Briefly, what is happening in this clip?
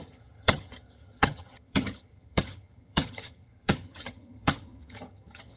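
Long-handled spade jabbing into dry, stony soil while digging.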